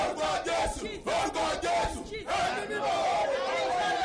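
A man and a woman crying out loud prayer at the same time, their voices overlapping in continuous impassioned shouting.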